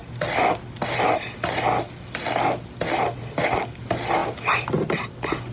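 Hair being brushed: faint, rhythmic brush strokes through the hair, about two a second.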